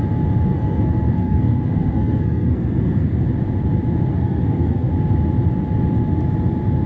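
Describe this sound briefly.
Cabin noise inside a Boeing 787 on its landing approach: a steady low rumble of engines and airflow.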